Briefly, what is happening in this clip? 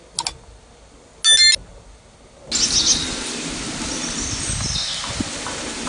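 A few sharp clicks or knocks in near silence.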